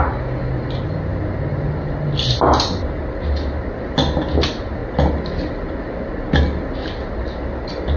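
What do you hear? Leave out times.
Glass bowls and utensils clink and knock now and then.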